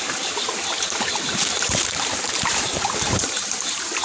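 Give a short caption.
Shallow stream water trickling steadily over rocks.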